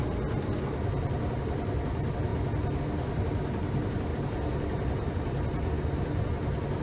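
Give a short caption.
Richpeace CNC heating-wire sewing machine running: a steady mechanical hum from the sewing head and gantry drives, with a few steady tones held over it.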